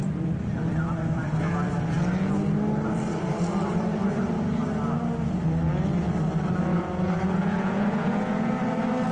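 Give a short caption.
Several folkrace cars racing on dirt, their engines revving up and down in overlapping pitches as they jostle round the track, loud throughout.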